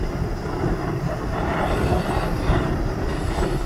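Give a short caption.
MSR Pocket Rocket 2 gas canister stove burning with a steady rushing sound under a pot of water.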